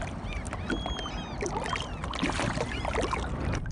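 Small choppy waves lapping and splashing, many short splashes and gurgles over a low steady rumble, with a louder splash about two and a half seconds in.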